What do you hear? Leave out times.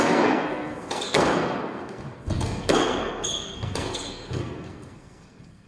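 Squash rally: the rubber ball cracking off rackets and the court walls, each hit ringing in the enclosed court, with brief shoe squeaks on the wooden floor. A couple of lighter hits come first.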